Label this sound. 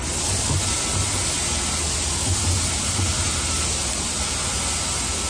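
hiss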